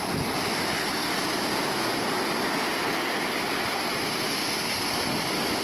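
Ocean surf breaking and washing up a sand beach: a steady rushing hiss of foaming water.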